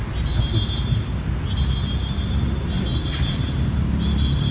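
Steady low rumble of street traffic, with a thin high tone that repeats about every second and a quarter, each one lasting most of a second.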